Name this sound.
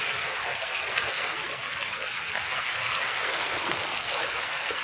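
water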